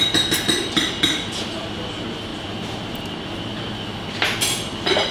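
Metal plating tweezers clicking and tapping against a plastic tub in two short flurries, one just after the start and one about four and a half seconds in, over a steady background hum.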